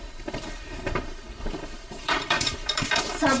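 Plates and cutlery clinking as breakfast dishes are handled, with a few sharper, louder clinks a little past halfway.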